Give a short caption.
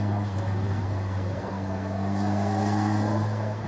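Peugeot 106 race car's 1.6-litre four-cylinder engine running hard as the car sprints past and away.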